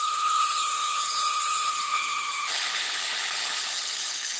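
Electric angle grinder with an abrasive cutoff wheel running on a steel bracket. It gives a steady whine that sags slightly in pitch, then turns rougher and hissier about two and a half seconds in.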